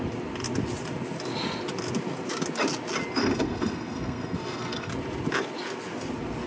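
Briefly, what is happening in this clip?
Metal clinks and knocks as the lower end of a new rear strut is pushed and worked onto its mounting stud. There are a few separate clicks.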